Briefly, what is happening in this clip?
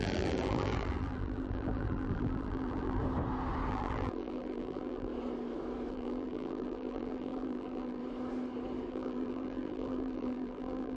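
A vehicle running.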